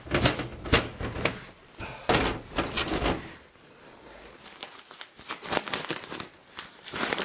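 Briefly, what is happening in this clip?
A plastic oilcloth tablecloth being unfolded, shaken out and spread over a table, crinkling and rustling.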